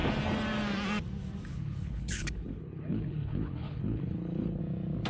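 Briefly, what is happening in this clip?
Small two-stroke mini motocross bike engine revving up and down as it is ridden around a dirt track, recorded from the rider's helmet camera.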